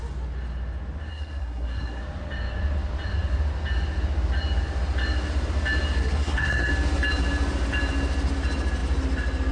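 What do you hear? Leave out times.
MBTA commuter rail train of bilevel coaches passing along the tracks.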